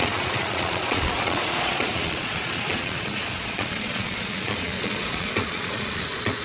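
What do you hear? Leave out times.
Battery-powered Plarail toy trains running on plastic track.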